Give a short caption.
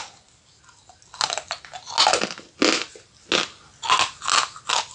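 A bite into a large lump of Akbulak edible chalk snaps off a piece with a loud crunch.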